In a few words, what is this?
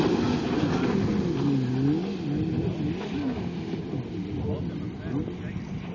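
jet ski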